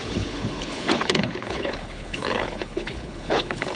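Wind rumbling on the phone's microphone outdoors, with a few short knocks and handling noise.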